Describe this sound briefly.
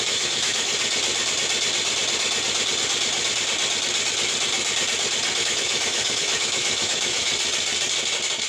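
Black straight-stitch sewing machine running steadily while stitching a seam in cloth.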